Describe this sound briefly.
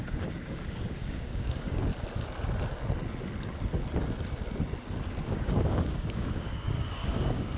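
Wind buffeting the microphone over the rumble and rattle of a mountain bike riding a dirt trail, with many small knocks from the bumps.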